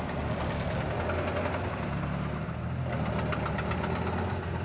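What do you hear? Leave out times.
Diesel engine of an OT-64 SKOT eight-wheeled armoured personnel carrier running under way across dirt.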